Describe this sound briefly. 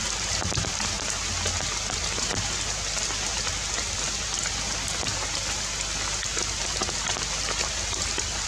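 Steady outdoor background hiss with many scattered, irregular sharp clicks and pops.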